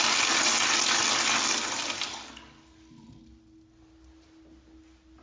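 Kohler child-size toilet flushing: loud rushing swirl of water down the bowl that cuts off quickly about two seconds in, leaving a faint steady hum.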